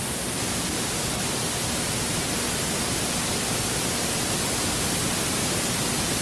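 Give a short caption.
Steady hiss of an old analogue video tape's silent soundtrack, even and fairly loud.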